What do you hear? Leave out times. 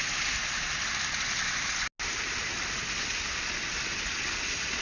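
Steady rainfall on foliage, stones and paving, an even hiss.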